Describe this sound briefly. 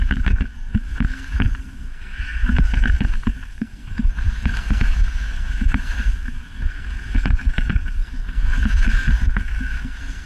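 Skis running on packed snow.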